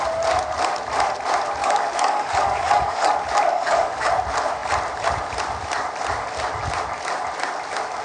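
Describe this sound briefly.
Audience applauding steadily.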